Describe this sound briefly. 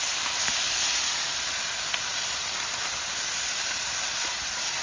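Green beans and onions sizzling as they are stir-fried in a frying pan.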